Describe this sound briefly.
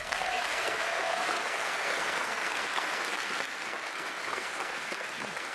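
A large audience applauding.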